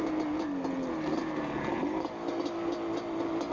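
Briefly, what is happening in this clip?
Yamaha Banshee's two-stroke twin engine with Toomey T5 replica drag pipes and twin Keihin 28 mm carbs, ridden hard.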